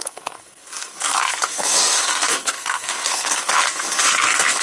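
Irregular crunching and rustling of people moving about on snow-covered ice, with scattered small knocks.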